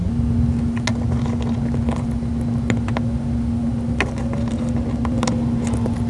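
A few light clicks and taps of hands handling a 3D-printed plastic mold and a soft silicone casting on a tabletop, over a steady hum.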